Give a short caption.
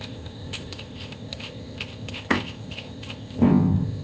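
Taparia multipurpose screwdriver's metal extension shaft being unscrewed by hand from the plastic handle: faint ticks and rubbing of the threads.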